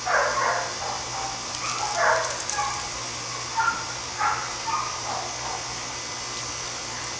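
A dog barking in short, irregular barks, the loudest about a second and two and a half seconds in, over a steady high insect drone.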